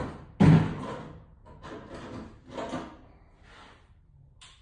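Knocks, clunks and scraping of tools and hardware being handled: one sharp, loud clunk about half a second in, then several shorter bursts.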